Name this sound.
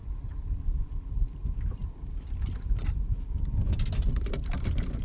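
wind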